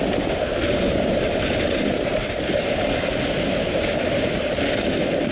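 Dog sled runners sliding over snow with a steady hiss, with a few light clicks and knocks from the moving sled.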